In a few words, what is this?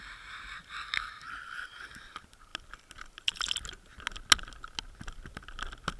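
fishing rig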